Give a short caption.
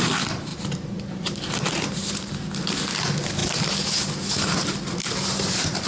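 Packing tape on a cardboard box being slit with a steel rod and the flaps pulled open: a run of irregular scraping, tearing and rustling noises.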